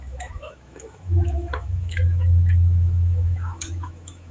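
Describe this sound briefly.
Close-up eating sounds of someone chewing small mansanitas fruits: scattered soft clicks and smacks of the mouth.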